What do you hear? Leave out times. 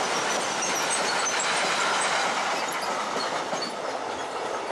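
Mixed freight train passing at speed behind a Class 186 electric locomotive (Bombardier TRAXX): a steady, loud rush and rumble of wagon wheels on rail with clicking over the joints.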